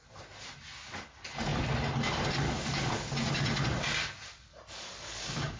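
A white sheet rustling as it is lifted, spread and smoothed by hand over a massage table, loudest from about two to four seconds in, with a shorter rustle near the end.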